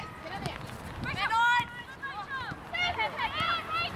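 High-pitched shouts and calls from women's voices on and around a football pitch. Several voices overlap with no clear words; the loudest call comes near the middle, and a cluster of shorter calls follows toward the end.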